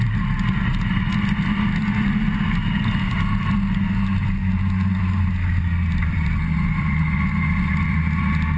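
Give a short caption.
Yamaha FZ1's inline-four engine under way.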